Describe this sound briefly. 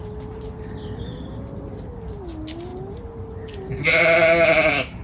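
Two male cats in a standoff, caterwauling: a long, low yowl that wavers up and down.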